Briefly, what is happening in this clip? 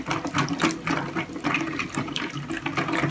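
A silicone-coated balloon whisk beating a runny yogurt batter in a bowl.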